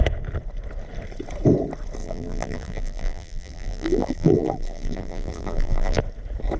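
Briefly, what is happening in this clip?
Water sloshing and gurgling with scattered short knocks, as heard on a diver's camera in the sea.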